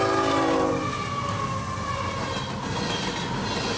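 CSX coal train led by GE ES44AH locomotives at a grade crossing: the locomotive horn's chord cuts off about a second in, then the loaded coal hopper cars rumble and rattle past close by.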